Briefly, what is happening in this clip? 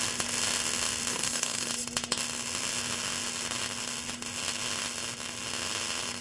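Electric arc welding: the arc's steady crackling hiss over a constant electrical hum, dipping briefly a few times when the arc breaks.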